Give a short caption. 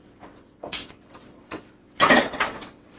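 Metal pans and kitchenware clattering: a few sharp clanks as a metal baking pan is handled and set down on a counter.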